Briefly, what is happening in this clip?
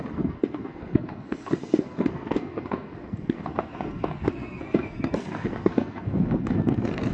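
Many fireworks going off at once: rockets bursting and firecrackers banging and crackling in a dense, unbroken barrage.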